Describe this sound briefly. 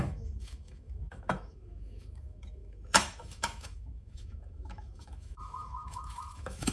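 Scattered clicks, taps and small knocks of hard plastic and metal model parts and tools being handled during kit assembly.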